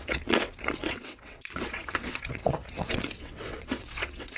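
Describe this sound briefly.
Close-miked crunching and chewing of crispy fried chicken and fried cheese balls, dense crackling bites with wet chewing.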